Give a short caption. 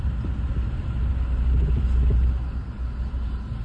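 A car driving, heard from inside the cabin: a steady low rumble of road and engine noise that swells and eases a few times as the car moves along.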